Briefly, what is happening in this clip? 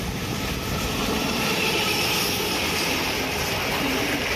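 Diesel-hauled passenger train passing close by, its coach wheels clicking over the rail joints.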